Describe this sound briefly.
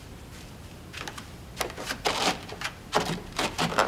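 Cloth rustling and a scatter of light knocks and taps on wood as a man in a silk robe gets up and moves across a wooden floor; the rustling comes first.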